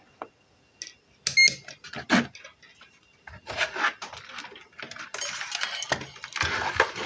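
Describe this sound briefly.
Hands and a screwdriver working on a Pioneer car stereo's sheet-metal chassis as it is taken apart: scattered metallic clicks and taps, with several longer spells of scraping and rattling.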